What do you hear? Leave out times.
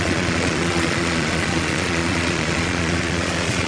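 Mahindra Arjun Novo tractor's diesel engine running steadily while the tractor is driven.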